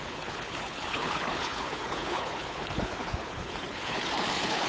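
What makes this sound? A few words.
waves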